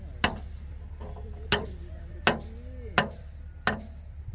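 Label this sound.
tool strikes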